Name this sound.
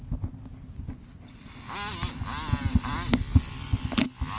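dirt bike engine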